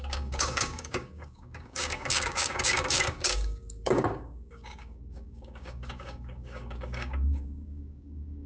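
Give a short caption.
Socket ratchet clicking in quick runs while a spark plug is turned out of a small Briggs & Stratton engine.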